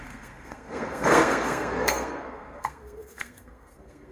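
Things being handled on a table: a brief rustling scrape, then a few light clicks and knocks as objects are set down.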